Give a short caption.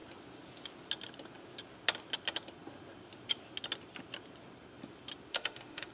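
Thin 14 mm wrench clicking and tapping against a fuel-line fitting on a Bosch K-Jetronic fuel distributor as the fitting is worked loose: irregular light metallic clicks, some in quick clusters.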